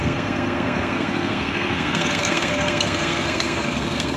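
An engine running steadily with a fast, even chug.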